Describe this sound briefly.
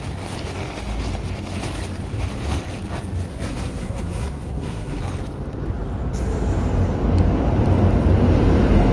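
Crumpled packing paper rustling and crinkling in irregular bursts as a hand digs through it in a cardboard box.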